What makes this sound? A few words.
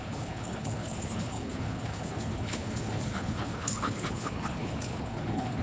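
dog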